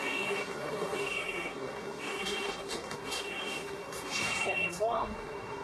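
Alexander Dennis Enviro400 bus door warning buzzer beeping five times, about once a second, over the bus's idling engine and a steady hum that stops near the end. The beeps warn that the doors are moving, as the bus gets ready to leave the stop.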